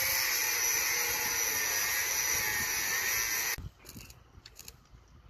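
Handheld angle grinder cutting steel channel: a loud, steady hissing grind that stops abruptly about three and a half seconds in. After it come fainter scattered clicks and crackles.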